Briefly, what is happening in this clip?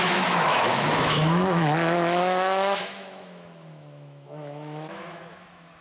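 Subaru Impreza GT rally car's flat-four engine revving hard through the gears. The pitch climbs and drops at each shift.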